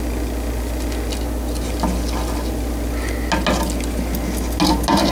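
Small sharp clicks and taps from handling at a tarantula enclosure while a cricket is put in. They come in two pairs, about three and a half seconds in and near the end, over a low steady hum.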